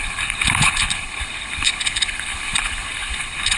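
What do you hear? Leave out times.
Rocky Mountain Flatline downhill mountain bike rolling fast down a gravel road: a low rumble of tyres on loose gravel and wind on the camera microphone, with frequent sharp clicks and knocks as the bike rattles over stones.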